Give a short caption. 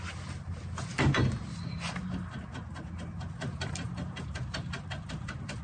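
Light clicks and knocks of metal parts and tools being handled while a truck's front brake caliper and rotor are reassembled.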